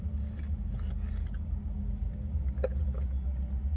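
Steady low hum of a car idling, heard from inside the cabin, with a few faint clicks and one sharper tap a little before three seconds in.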